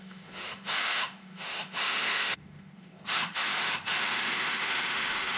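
Cordless drill boring a small pilot hole through the back of a dual USB socket holder: a few short bursts on the trigger, then a longer steady run over the last two seconds with a thin high whine.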